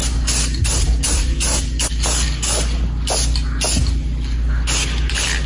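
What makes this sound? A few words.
spray can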